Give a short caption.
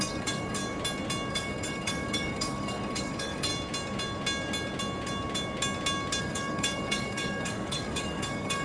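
Level crossing warning bell ringing steadily with rapid even strokes, while a freight train of container wagons runs past with a continuous rail rumble.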